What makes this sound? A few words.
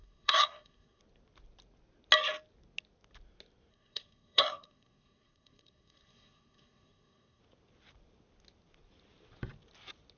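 spoon and skillet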